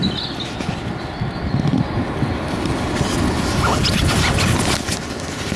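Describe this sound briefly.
Outdoor roadside ambience.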